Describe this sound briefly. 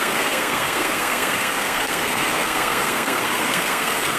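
A swollen, muddy forest river in flood, rushing steadily over rocks.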